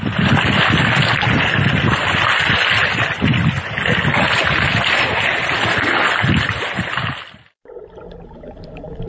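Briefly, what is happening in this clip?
Water sounds.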